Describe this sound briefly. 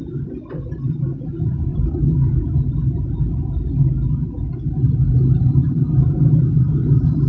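Low rumble of a car being driven, heard from inside the cabin.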